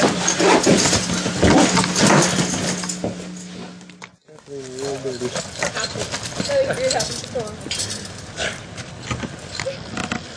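Hurried rustling, clattering and knocking of belongings being grabbed from a closet and packed, over a steady low hum, with one loud knock about two seconds in. It cuts off abruptly about halfway through. After that come quieter scattered rustles and a few short, wavering voice-like sounds.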